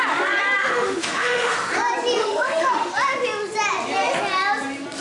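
A roomful of young children chattering and calling out all at once, their high voices overlapping without a pause.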